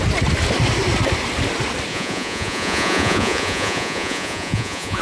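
Small sea waves washing against a pebble shore, with wind buffeting the microphone in gusts. A short high chirp sounds near the end.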